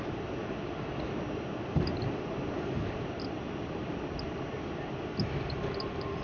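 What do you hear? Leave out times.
R68 subway car running through the tunnel, heard from inside the car: a steady rumble of wheels on rail with a few louder knocks and jolts.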